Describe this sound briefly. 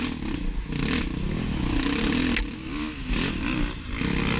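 Enduro dirt bike engine recorded on board while racing, its revs rising and falling with the throttle and easing off briefly several times, with a few sharp knocks along the way.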